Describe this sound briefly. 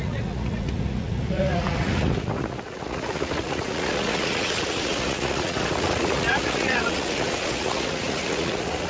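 A car driving on a wet road, heard from inside.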